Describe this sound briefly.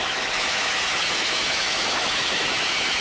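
Helicopter in a hover, heard from the cabin with the door open: a loud, even rushing noise with a faint steady whine, unchanging throughout.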